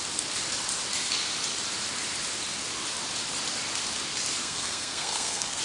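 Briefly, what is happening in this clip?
Water dripping in a cave.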